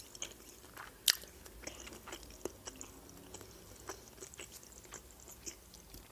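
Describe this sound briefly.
Close-miked chewing of boiled pelmeni (Russian dumplings) with cheese sauce: soft, wet mouth sounds with many short sharp clicks and smacks.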